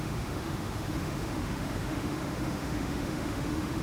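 Even rumble and rush of air inside a Boeing 757-200's passenger cabin, with a faint low hum.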